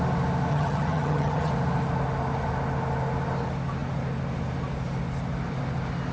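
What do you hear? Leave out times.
Cabin noise of a Class 156 diesel multiple unit running at speed: a steady drone from its underfloor diesel engine with a higher whine on top.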